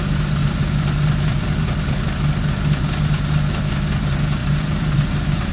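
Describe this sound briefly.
Steady low mechanical hum with a hiss over it.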